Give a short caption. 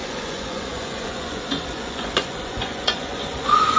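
Replica early steam locomotive standing in steam, hissing steadily.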